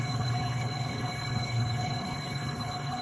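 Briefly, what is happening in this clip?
HumminGuru ultrasonic record cleaner running in its drying phase: a steady fan hum with several constant whining tones.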